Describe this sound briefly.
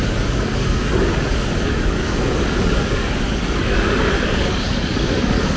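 Steady street traffic noise: vehicles running past with a continuous low rumble.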